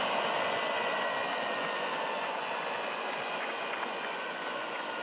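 Turbine engine of a large-scale RC Eurocopter EC-120 B Colibri model helicopter winding down on the ground. A high whine slowly falls in pitch over a steady rushing noise, and the sound grows a little quieter after a couple of seconds.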